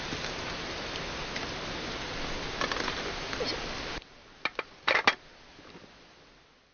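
Small wood fire crackling under a grill, with a steady hiss and scattered sharp pops. About three and a half seconds in it drops away suddenly; a few short knocks follow as a pot is set down, then the sound fades out.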